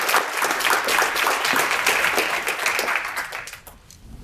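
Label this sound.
applause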